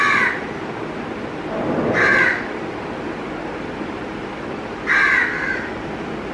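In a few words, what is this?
crow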